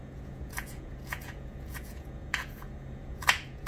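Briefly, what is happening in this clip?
Small knife chopping garlic cloves on a bamboo cutting board.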